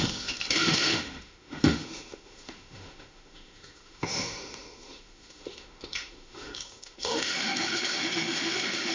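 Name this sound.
eating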